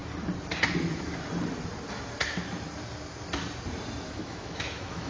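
Gold Star Industries six-colour dry offset pail printing machine running with a steady hum and sharp mechanical clacks about every second or so as it cycles through the plastic pails.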